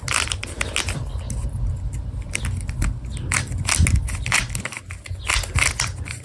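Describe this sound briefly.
Plastic 3x3 Rubik's cube being turned by hand.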